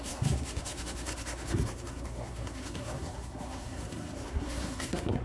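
Raw fish fillets being handled and pressed into cornmeal in a paper-towel-lined pan: a few soft thuds and pats with faint paper rustling, two thuds close together near the end, over a steady low hum.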